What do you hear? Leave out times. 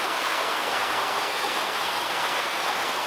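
Steady rush of creek water tumbling over boulders in a small waterfall. The sound shifts abruptly a few times.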